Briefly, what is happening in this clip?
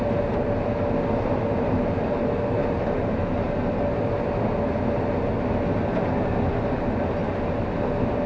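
Combine harvester running steadily while harvesting corn, heard from inside the cab: an even mechanical drone with a steady hum on two close pitches.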